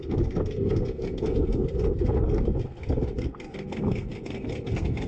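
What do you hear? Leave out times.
A truck engine running steadily, the field's gun truck.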